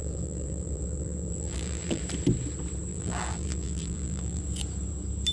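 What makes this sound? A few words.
insects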